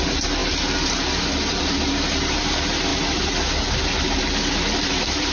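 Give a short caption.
Cornflour-coated potato sticks deep-frying in hot oil in an aluminium kadhai.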